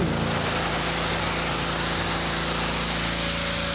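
Pressure washer running steadily: a constant motor drone under the hiss of the high-pressure water jet striking concrete.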